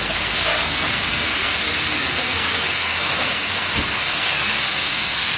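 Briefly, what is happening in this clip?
Steam locomotive venting steam: a loud, steady hiss.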